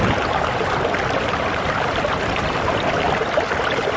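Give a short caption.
Stream water running and splashing steadily over rocks into a pool at the head of a small waterfall.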